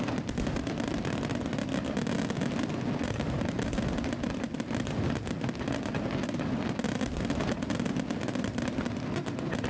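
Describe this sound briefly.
Professional fireworks display in a dense, continuous barrage: a rapid, unbroken crackle of shell bursts and launches with no pause.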